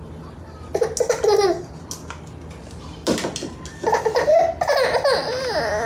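A baby's voice: short bursts of excited, laugh-like vocalising, then a drawn-out wail beginning near the end as she starts to cry. A single sharp knock about three seconds in.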